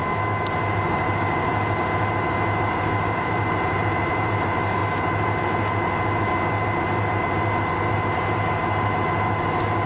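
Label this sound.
locomotive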